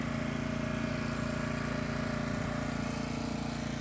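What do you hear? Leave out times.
Small single-cylinder gasoline engine driving a malacate (builder's concrete hoist), running steadily at an even speed.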